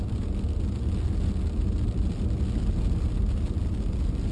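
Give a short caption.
Steady low rumble of a car driving on a wet road in heavy rain, heard from inside the car, with a fainter hiss of rain and spray over it.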